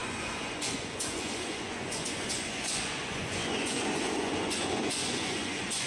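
Factory workshop noise: a steady machinery din with frequent sharp clicks and knocks at uneven intervals, and a louder hiss for about a second and a half near the middle.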